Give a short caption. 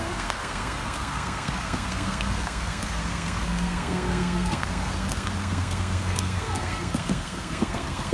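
Small rubber rain boots stepping on wet asphalt over a steady low outdoor hum.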